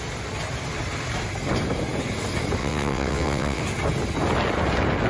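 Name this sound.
freight train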